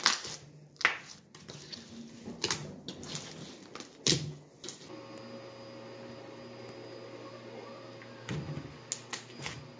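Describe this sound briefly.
A large batch of thick white slime being kneaded, pressed and stretched by hand, giving irregular wet clicks, pops and squishes.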